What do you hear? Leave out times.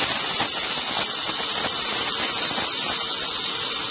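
Welding on a steel jug: a loud, steady hiss with fine crackling, from a gas welding torch flame and stick arc welding.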